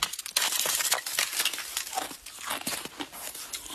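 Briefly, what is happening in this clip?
Icicle ice crunching as it is bitten and chewed.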